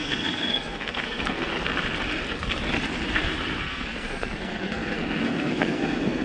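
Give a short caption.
Mountain bike riding down a frozen trail, heard up close from a chest-mounted action camera: steady tyre noise on the dirt, with wind on the microphone and frequent small clatters and knocks from the bike over bumps.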